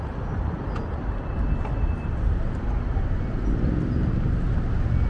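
Street traffic ambience: a steady low rumble of passing vehicles, with a few faint clicks.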